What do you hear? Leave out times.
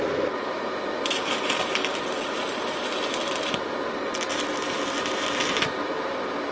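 Wood being worked with shop tools in short edited cuts.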